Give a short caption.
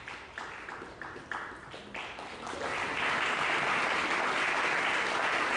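Audience applause.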